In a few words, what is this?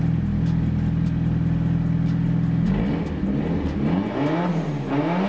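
car engine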